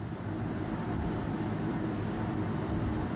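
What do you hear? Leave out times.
Steady low hum of a portable evaporative air cooler's fan running.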